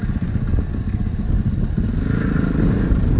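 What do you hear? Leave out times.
Engine of an off-road vehicle running steadily.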